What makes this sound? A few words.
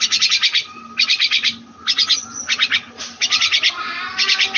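myna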